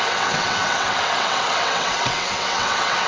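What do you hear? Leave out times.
Handheld electric heat gun blowing steadily without a break. It is heating thick paint-protection film to shrink and form it onto a curved windshield.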